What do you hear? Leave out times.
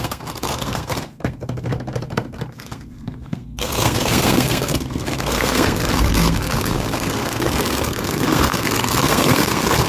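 Clear plastic bags crinkling and rustling as hands handle and open bags of plastic doll toys.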